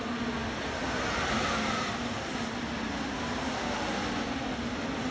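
Racing cars running on the circuit, loud and steady, with engine notes sliding down in pitch as cars pass.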